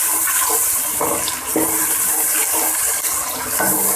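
Onion-and-tomato tarka sizzling in hot oil in a pot, with a steady hiss, stirred with a wooden spoon that scrapes a few times.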